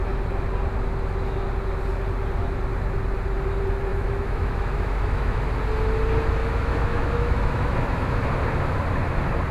from Jiannan Road Station to Dazhi Station, Binaural recordings, Zoom H4n+ Soundman OKM II